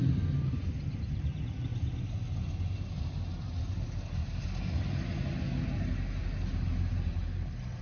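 Classic car engines running with a low, steady rumble as cars drive slowly past.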